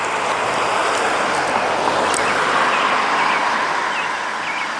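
Outdoor background: a steady rushing noise that swells toward the middle and eases again, with a few faint bird chirps.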